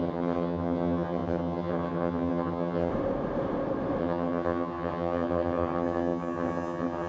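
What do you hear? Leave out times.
Steady rumble of an 81-717/714 metro train running, heard from inside the car.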